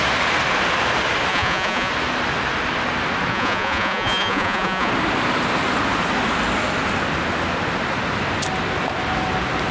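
Steady city street traffic: the continuous noise of cars on a busy boulevard, with a brief click about eight seconds in.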